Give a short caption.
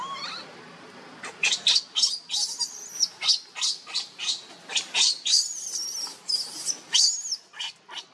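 Baby macaque screaming in short, high-pitched squeals. They come in rapid runs early on.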